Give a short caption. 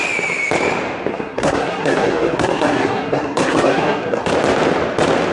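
Consumer firework battery cakes firing a continuous barrage: a dense, rapid run of bangs from launched shots and bursting shells.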